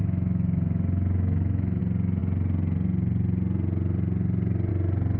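A boat's engine running steadily while the boat is under way, a loud, even hum.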